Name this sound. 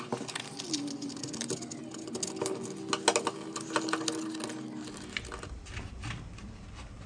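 phone repair tools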